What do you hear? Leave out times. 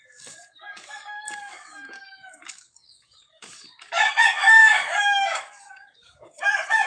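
Rooster crowing.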